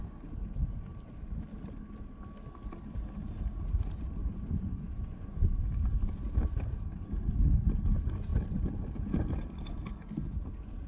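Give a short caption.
Wind buffeting the camera microphone and the tyres and frame of a Scott Voltage electric mountain bike rumbling over a dirt forest trail, with a faint steady whine underneath. There are occasional sharp rattles as it hits bumps.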